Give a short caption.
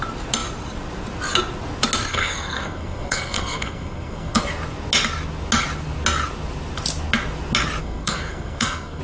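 Metal spoon stirring chia seeds and coconut milk in a ceramic bowl, clinking against the bowl's sides again and again.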